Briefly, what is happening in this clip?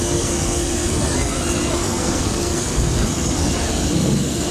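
Steady machine hum and hiss of automated electric-motor stator assembly equipment on a factory line, with a faint held tone.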